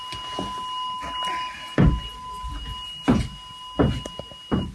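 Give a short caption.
Several sharp thumps and rustles from a handheld phone camera being bumped and rubbed against clothing and bedding, over a steady high two-pitch tone.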